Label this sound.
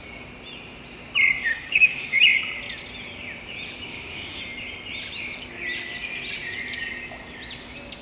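birds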